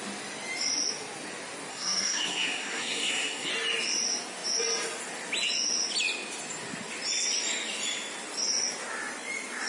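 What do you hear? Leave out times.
Outdoor birdsong.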